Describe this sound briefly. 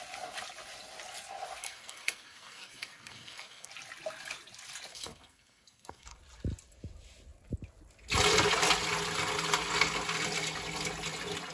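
Water running from a pipe into metal bowls in a stone sink while soaked grains are rinsed and swished by hand.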